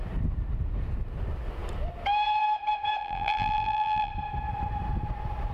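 GER Y14 0-6-0 steam locomotive No. 564 sounding its whistle: one long blast starting about one and a half seconds in, sliding up briefly to a steady pitch, then fading away near the end. Wind rumbles on the microphone throughout.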